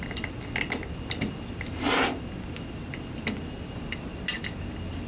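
Small metal clicks and taps of an Allen wrench turning a screw to fasten a wheel assembly onto a camera slider. A brief rubbing swish comes about one and a half seconds in, and a sharper click near the end.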